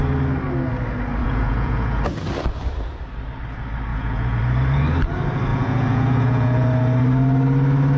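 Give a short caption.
M2A2 Bradley's diesel engine running, its pitch drifting slowly up and down.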